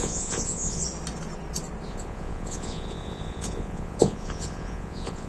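Sparse, faint clicks and ticks of small metal parts and a thin hand tool being handled and fitted into a metal lighter, with one sharper tap about four seconds in.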